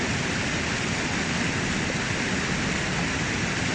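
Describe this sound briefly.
River water rushing over a shallow, rocky riffle: a steady, unbroken rush.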